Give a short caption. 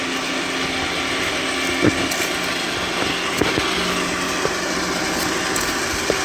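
A vehicle engine running steadily at idle, with a few sharp knocks over it.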